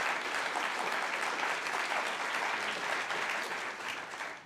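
An audience applauding, a dense mass of handclaps that dies away near the end.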